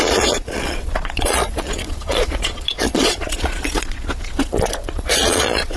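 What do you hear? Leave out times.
Close-miked eating: irregular slurps of noodles and wet chewing of soft food, with a wooden spoon scraping in a glass bowl, over a steady low hum.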